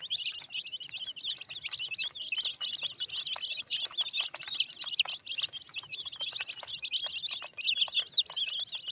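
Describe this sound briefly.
A flock of baby chickens peeping, many high, short calls overlapping without a break.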